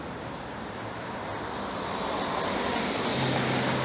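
Road traffic: a vehicle drives past, its tyre and engine noise swelling to a peak about two and a half to three and a half seconds in and then easing off, with a low engine hum joining near the end.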